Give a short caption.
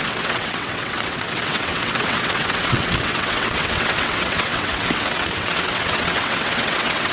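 Steady rain falling, an even hiss.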